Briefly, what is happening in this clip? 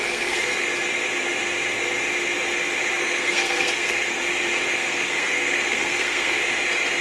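DC TIG welding arc, scratch-started from a small 100-amp stick welder fitted with a TIG torch, burning with a steady, even hiss and a faint steady tone underneath.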